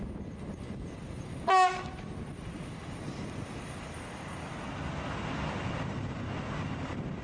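Class 186 (Bombardier Traxx) electric locomotive sounding one short horn blast about one and a half seconds in, over the steady rumble of its loaded car-carrier wagons rolling past, which swells a little later on.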